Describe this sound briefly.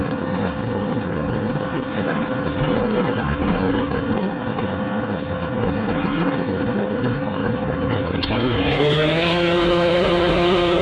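Rushing airflow over a Bixler 2 model plane's onboard camera as it glides.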